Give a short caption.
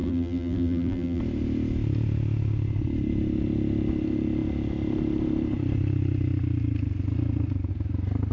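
Motorcycle engine running while riding. Its note steps up and down several times with throttle and gear changes.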